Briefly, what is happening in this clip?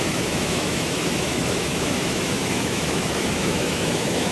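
Steady rush of a waterfall and white water pouring through a rocky gorge.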